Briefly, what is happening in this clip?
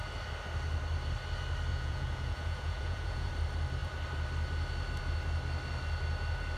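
EMD two-stroke diesel locomotives idling.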